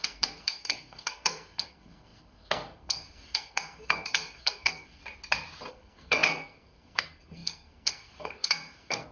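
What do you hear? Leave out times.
Wooden rolling pin rolling dough out into a thin sheet on a floured granite worktop.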